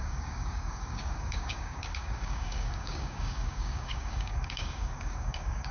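Piston ring compressor being tightened around a piston: its ratchet clicks in short, irregular runs. The compressor is new and very stiff to turn.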